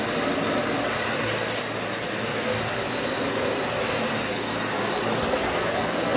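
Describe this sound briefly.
Dyson upright vacuum cleaner running on carpet: a steady motor whine and rush of air with a faint high tone, swelling a little as it is pushed back and forth. A couple of sharp ticks come through, debris being sucked up.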